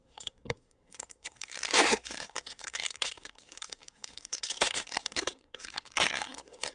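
Foil trading-card pack wrapper crinkling and tearing as hands open it, loudest about two seconds in and again near the end.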